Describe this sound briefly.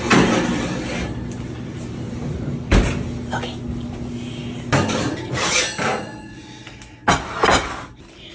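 Kitchen clatter.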